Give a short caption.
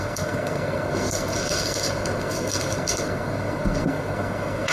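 Hard-boiled eggs being peeled by hand over a wooden cutting board: scattered small clicks and crackles of eggshell, with a few louder knocks.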